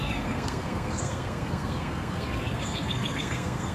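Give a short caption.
Small birds chirping again and again over a steady rush of wind and water from a moving pontoon boat, with a low motor hum underneath.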